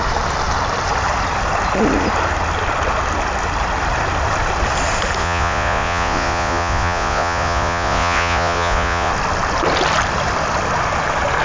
old part of river drava, melje - crossing the stream
Malečnik, Slovenia